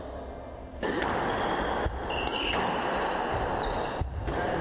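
A squash rally on a hardwood court: sharp smacks of the ball off racquets and walls every second or so, from about a second in, with short squeaks of court shoes on the wooden floor.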